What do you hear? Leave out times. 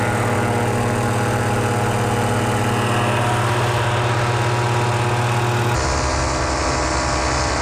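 Paramotor engine and propeller running steadily, loud and close.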